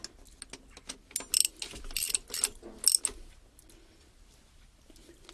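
Ratchet wrench clicking in short bursts as the bias plate bolts are tightened to about 18 foot-pounds, with the loudest bursts in the first half and only a few faint clicks after.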